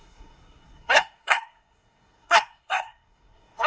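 A puppy barks in short, high-pitched yaps, five in all, in quick pairs, the last one near the end. These are attention barks, demanding that its sleeping owners get up and play.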